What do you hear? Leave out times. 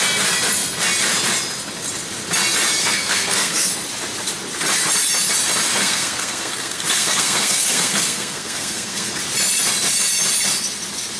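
Freight car wheels banging over a railroad diamond crossing as a long train rolls through.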